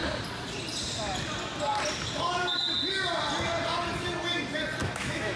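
Basketball bouncing on an indoor court, with people's voices echoing around a large hall and a brief high squeak about two and a half seconds in.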